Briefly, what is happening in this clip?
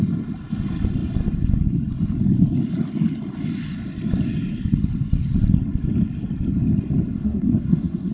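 Low, steady rumble of a large container ship under way, passing close by.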